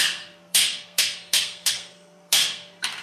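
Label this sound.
anvil hammering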